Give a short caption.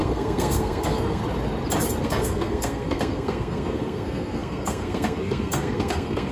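Passenger coaches rolling slowly past at close range, their wheels clicking irregularly over the rail joints over a steady rumble.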